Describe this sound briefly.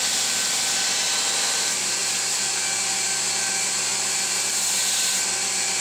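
Belt grinder running steadily while a steel chef's knife blade is pressed against the belt to grind its profile.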